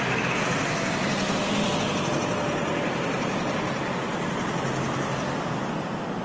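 Steady outdoor background noise at night: an even rushing sound with a faint low hum underneath and no thunderclap.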